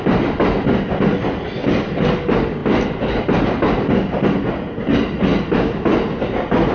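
E231-series electric commuter train's wheels clattering over rail joints: a quick, uneven run of sharp clacks, two or three a second.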